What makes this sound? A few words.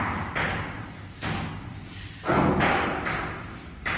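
plastering trowel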